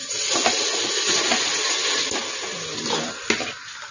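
Soy-marinated chicken and its marinade hitting hot oil in an aluminium pot: a sudden loud sizzle about a third of a second in that slowly dies down over the next few seconds. A few light knocks of the basin against the pot near the end.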